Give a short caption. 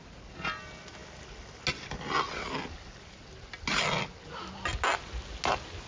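Metal scraping and knocking on a wide metal cauldron as the lid is handled and a spatula stirs minced meat and onions.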